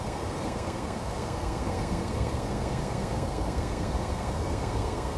New Forest, Minstead, UK - 036 Wind
Lyndhurst, UK, February 2017